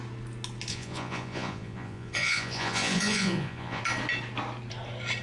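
Metal spoon clicking and scraping against a plate as food is scooped up, busiest in the middle stretch, over a steady low hum.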